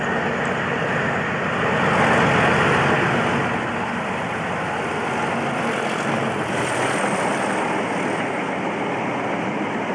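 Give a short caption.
British Rail Class 37 diesel locomotive hauling a freight train past.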